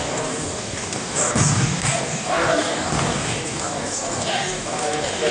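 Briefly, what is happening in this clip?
Basketballs bouncing on a hardwood gym floor.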